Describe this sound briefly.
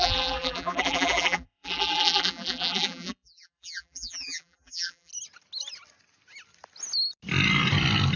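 A string of short animal calls, cut abruptly one after another.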